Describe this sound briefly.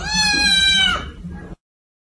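Long-haired calico kitten meowing: four high-pitched, drawn-out meows in two pairs.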